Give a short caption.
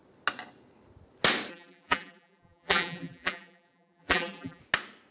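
A hammer strikes a steel pry bar wedged under the inner CV joint cup of a 2007 Toyota Camry's front right CV axle, to drive the axle out of the transmission. There are about eleven sharp metal strikes at an uneven pace, each ringing briefly. The axle is stuck in its intermediate bearing bracket, which this axle often sticks in.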